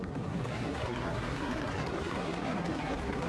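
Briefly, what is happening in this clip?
Speedboat running at speed over choppy water: a steady rush of wind buffeting the microphone over engine and hull noise.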